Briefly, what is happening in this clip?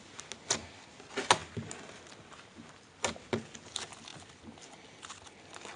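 Slime being stretched, pulled apart and squeezed by hand, giving irregular wet, sticky pops and clicks.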